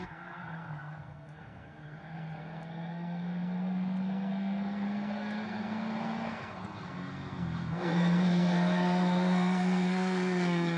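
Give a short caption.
Rear-engined Škoda 130-type rally saloons driven hard past one after another, their four-cylinder engines revving high, the pitch climbing through each gear and dropping on the lift-off into bends.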